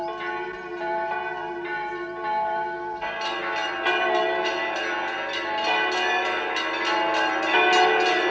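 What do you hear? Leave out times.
Several church bells of different pitches pealing together without a break.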